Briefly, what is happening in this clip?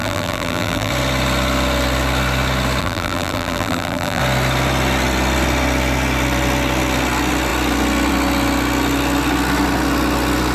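John Deere 323D compact track loader's diesel engine running steadily as the machine pushes a large frozen chunk of snow and ice.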